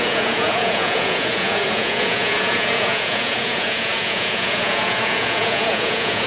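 3DR Solo quadcopter flying close by, its four propellers and electric motors making a steady hiss.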